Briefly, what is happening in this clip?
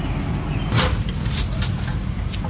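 Several sharp knocks and clanks as a metal snow plow frame is handled and shifted in a truck bed.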